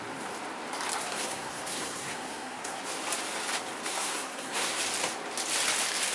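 Plastic packaging bags rustling and crinkling in irregular bursts as they are handled and lifted off a desk.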